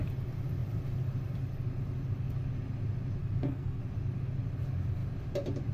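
Steady low hum around a pan of boiling water on an electric hob, with three light knocks of a spatula against the pan and plate as seafood is tipped into the water.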